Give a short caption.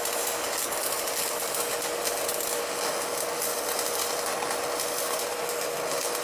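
A steady crackling hiss with a constant humming tone, from a copper-to-aluminium joint in a Wago lever connector overloaded with about 170 amps, with the wire overheating and smoking.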